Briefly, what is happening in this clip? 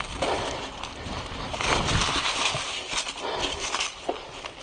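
Mountain bike rolling along a dry, leaf-covered dirt singletrack. The tyres crunch over leaves and ground, and the bike rattles.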